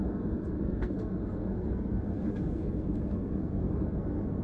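Steady low rumble of an airliner's engines and cabin, heard from a passenger seat beside the wing while the aircraft rolls along the ground, with a couple of faint small clicks.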